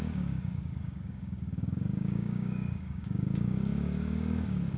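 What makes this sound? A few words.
scooter exhaust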